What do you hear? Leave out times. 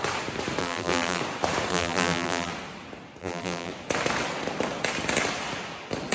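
Firecrackers going off continuously.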